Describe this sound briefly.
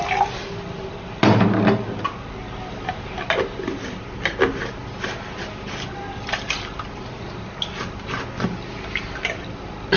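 Small plastic blender jar and its screw-on blade base being handled.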